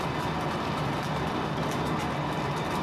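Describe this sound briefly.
Steady kitchen noise: a continuous hiss with a low hum, the hot stone pot of chicken and rice sizzling on the burner, and a few light clicks.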